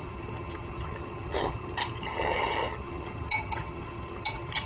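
Eating ramen noodle soup from a bowl with chopsticks: a short slurp about halfway through, with soft mouth and chewing noises. Several light clicks near the end, typical of chopsticks tapping the bowl.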